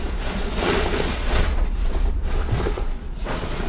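Soft rustling of a cloth drawstring dust bag being loosened and pulled open by hand, loudest about a second in.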